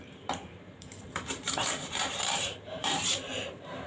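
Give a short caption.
Metal forks clinking and scraping against a stainless steel plate while noodles are twirled and lifted, with several sharp clinks.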